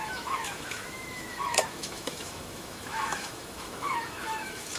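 A metal spoon stirring bánh xèo batter with eggs in a plastic bowl, with a sharp knock about two seconds in. Chickens cluck in the background.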